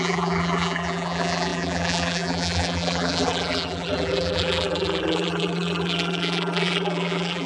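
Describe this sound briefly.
Propeller aircraft flying over.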